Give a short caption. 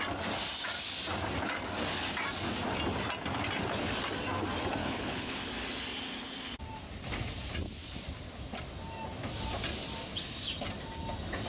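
Small narrow-gauge steam locomotive setting off, with steam hissing from its open cylinder drain cocks.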